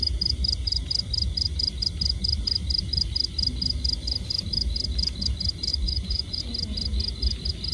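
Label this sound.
cricket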